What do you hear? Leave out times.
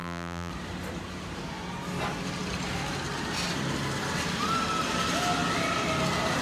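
Walt Disney World PeopleMover ride car running along its track.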